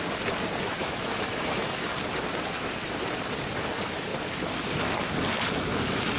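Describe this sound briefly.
Steady rushing noise of wind and steam venting over a thermal basin.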